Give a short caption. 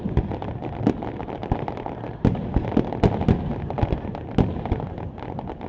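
Aerial fireworks shells bursting close to the launch site: a run of sharp, loud bangs over a continuous low rumble.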